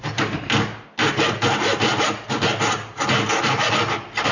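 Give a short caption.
Hacksaw cutting into a lithium-ion battery clamped in a vise, in repeated back-and-forth rasping strokes.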